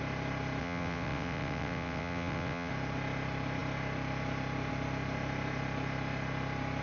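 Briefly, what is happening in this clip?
Generator engine running at a steady, unchanging speed.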